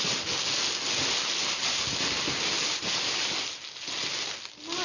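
Clear plastic bags crinkling and rustling as hands rummage through a cardboard box, dipping briefly a little before the end.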